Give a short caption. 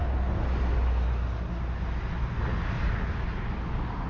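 Road traffic passing on the bridge: a steady low rumble of vehicles that swells and fades several times.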